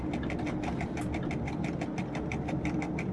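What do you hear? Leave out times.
Diesel local train heard from the driver's cab, its engine and wheels running steadily on the rails, while the train horn sounds three short blasts.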